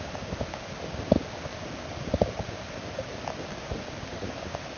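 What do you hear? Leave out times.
Underwater handling noise of a camera carried by a freediver: irregular muffled knocks and low rumbles over a steady hiss.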